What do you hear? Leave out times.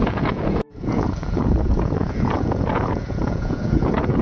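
Wind buffeting the microphone over the rumble of a moving vehicle.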